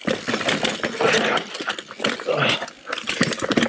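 Mountain bike rolling fast down a rocky dirt trail: tyres rumbling over rock and dirt, and the bike clattering with many irregular knocks as it hits rocks and ledges.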